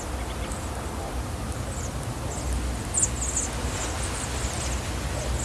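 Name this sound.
bird flock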